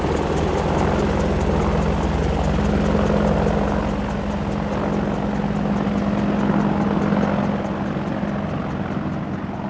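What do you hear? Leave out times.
Boeing AH-64 Apache attack helicopter at close range, its rotor and twin turboshaft engines running steadily as it hovers low.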